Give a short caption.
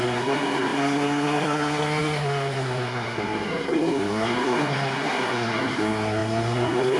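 UAZ Patriot's engine revving up and down again and again as the SUV, stuck in deep mud, tries to work itself free.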